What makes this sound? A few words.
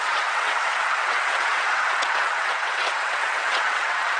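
ambient noise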